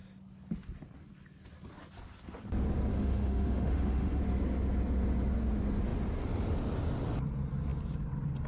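Skeeter ZX190 bass boat's outboard motor idling with a steady low hum. About two and a half seconds in it jumps abruptly to a loud rush of engine, wind and water as the boat runs at speed. The hiss fades near the end, leaving the engine's hum.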